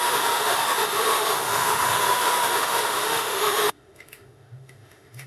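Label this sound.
drill press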